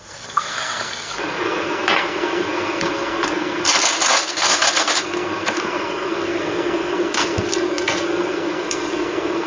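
Water running from a kitchen mixer tap into a kettle in a steady stream, with a few sharp clinks of crockery or metal along the way. The water cuts off abruptly near the end.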